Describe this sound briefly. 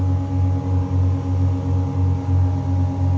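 Motorboat engine running steadily at speed, a loud low drone with a steady higher hum above it.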